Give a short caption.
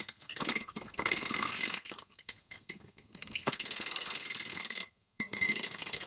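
Metal teaspoon stirring water in a glass tumbler, clinking quickly against the glass with a ringing note, to dissolve dry yeast and sugar.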